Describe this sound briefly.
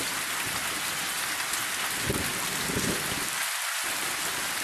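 Steady rain falling, an even hiss throughout.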